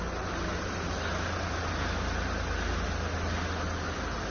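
Crane engine running steadily, a low rumble under an even hiss, while it holds a thresher machine aloft on its hook; the low rumble drops away about four seconds in.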